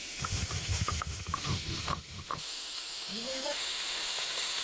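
Knocks and handling noise, then from about halfway a steady sizzle as pieces of chandana hilsa fry in mustard oil in a steel wok, with the spatula stirring them.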